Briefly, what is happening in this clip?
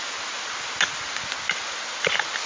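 Soil, grit and small stones being scraped and knocked by gloved hands while levelling the ground around a flat base stone.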